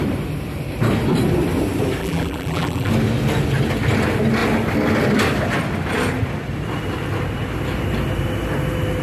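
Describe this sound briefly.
Heavy diesel machinery and trucks running, with repeated clanks and knocks over the engine noise.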